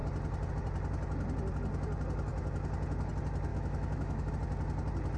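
Small wooden fishing boat's engine running steadily with a fast, even beat.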